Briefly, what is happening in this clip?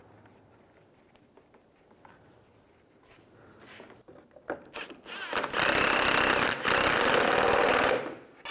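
Cordless power tool driving in the screws that hold the plastic splash shield under the front bumper, with a fast hammering rattle.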